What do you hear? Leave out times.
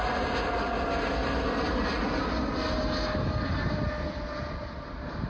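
Boeing 777-200LR's two GE90 turbofans at takeoff thrust as the airliner rolls past and lifts off: loud jet engine noise with a whine that falls in pitch as it passes.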